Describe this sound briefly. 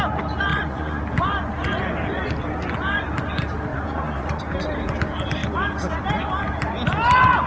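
Football players calling and shouting to each other across an open pitch during a ball-juggling and heading drill, with scattered sharp taps of balls being kicked and headed, over a steady low hum.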